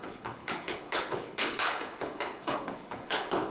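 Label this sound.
clapping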